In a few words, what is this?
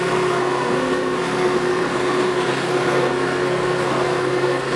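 boat engine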